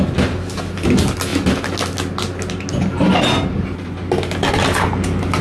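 Scattered light clicks and clinks of breakfast tableware and food handling: a snack bag of mixed nuts and stoneware bowls with a spoon. The strongest knock comes about three and a half seconds in.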